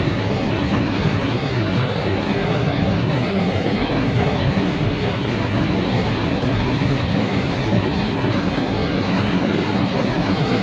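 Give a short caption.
Monsoon floodwater of a river in spate rushing through rapids: a steady, unbroken rush of turbulent water.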